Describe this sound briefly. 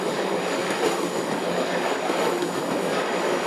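Canadian Pacific coal train's loaded cars rolling along the rails in a steady rumble.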